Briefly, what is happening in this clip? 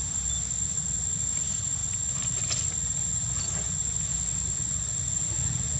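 A steady, high-pitched drone of insects over a constant low rumble of wind on the microphone.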